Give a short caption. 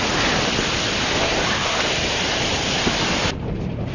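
A steady rushing hiss of air.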